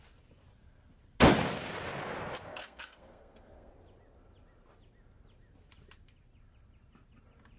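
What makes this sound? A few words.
gunshot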